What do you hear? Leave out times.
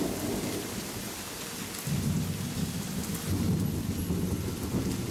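Steady rain falling on a patio and garden plants, with rolling thunder.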